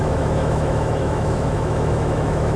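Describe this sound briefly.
Cessna 175 Skylark's geared six-cylinder Continental GO-300 engine and propeller droning steadily inside the cabin during the landing approach.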